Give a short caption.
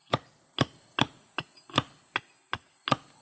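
Small hatchet hewing along the edge of an upright split wooden stave, shaving it to shape.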